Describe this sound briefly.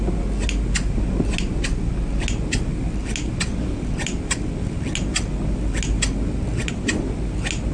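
Hair-cutting scissors snipping close to the microphone over a wig's hair, their blades opening and closing.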